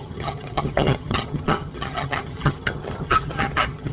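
X-Acto knife blade cutting through the brittle old paper cone of a Zenith M723 radio speaker: a string of irregular short scrapes and clicks.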